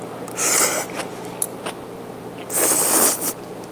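A man slurping ramen noodles: a short slurp just under a second in and a longer, louder one around three seconds in, with a few faint clicks between.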